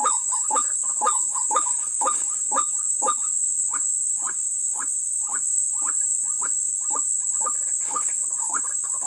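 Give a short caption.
White-breasted waterhen calling.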